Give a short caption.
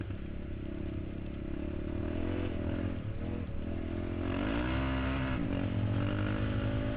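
KTM supermoto motorcycle engine pulling hard up a dirt road.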